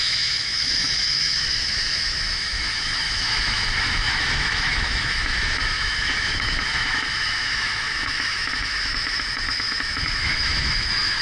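Road and wind noise from a camera mounted on a moving bike: a steady low rumble and high hiss, with a rattle of quick clicks from about halfway through as the mount shakes over the road surface.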